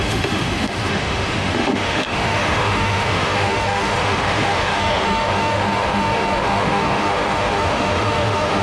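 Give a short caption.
A steady mechanical drone with several held tones over a background hiss, broken a few times by short sharp clicks.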